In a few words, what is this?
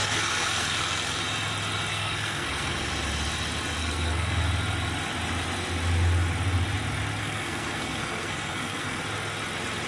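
car engine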